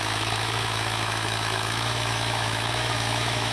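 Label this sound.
tractor engine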